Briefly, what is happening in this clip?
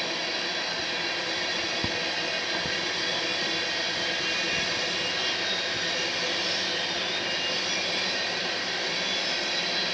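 Freight train tank cars rolling past: a steady hiss and rumble of steel wheels on the rails.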